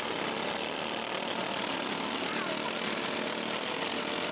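Several riding lawn mower engines running hard together as the mowers push and ram each other, a steady, dense engine noise.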